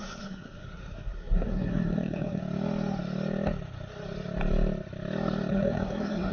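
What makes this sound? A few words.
dirt bike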